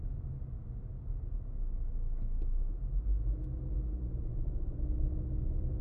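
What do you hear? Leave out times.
Steady low rumble of a car on the move, road and engine noise.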